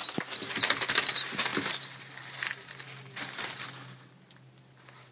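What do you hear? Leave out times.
Scuffling and crackling in dry leaf litter as a Nile monitor goes after a brown mouse.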